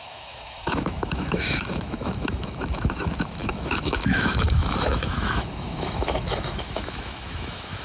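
Irregular scraping, clicks and knocks of loose rock and dirt being handled and shifted by hand in a narrow dig hole in pegmatite. It starts about half a second in, after near silence.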